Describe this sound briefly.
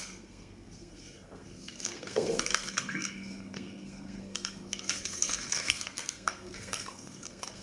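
Hands rolling lumpia wrappers on a plastic-wrapped pack: irregular crinkling and rustling of plastic and wrapper sheets, with scattered light taps and clicks against the tray.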